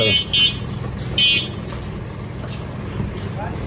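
A high-pitched horn tooting three short times in the first two seconds, the third a little longer, with a man's voice briefly at the start.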